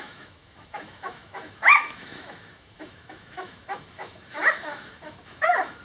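Litter of very young puppies whimpering and squeaking: short, high-pitched cries with soft rustling between them. The loudest comes about two seconds in, with more near the end.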